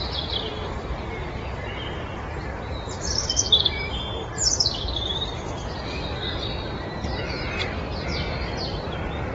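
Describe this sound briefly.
Dawn chorus: many birds singing and calling at once, short chirps and trills overlapping throughout, over a steady low rumble.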